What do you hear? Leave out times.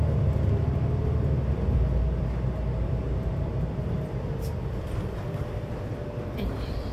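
Inside a New Flyer Xcelsior XD60 articulated diesel bus on the move.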